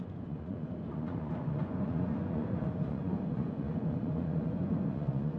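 Steady rumble and running hum of a vintage streetcar under way, heard from inside the car. It grows slightly louder about a second in.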